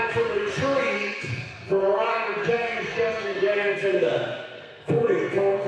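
A man's voice calling out in long, drawn-out phrases, with short pauses between them; the words are not made out.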